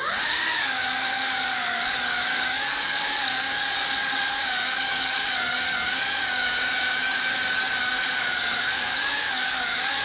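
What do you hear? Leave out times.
FPV drone's electric motors and propellers whining as it flies.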